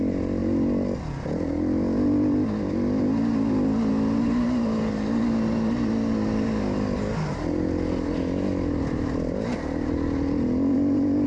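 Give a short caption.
KTM 350 XCF dirt bike's single-cylinder four-stroke engine working hard on a loose gravel trail, revs rising and falling over and over with throttle and gear changes.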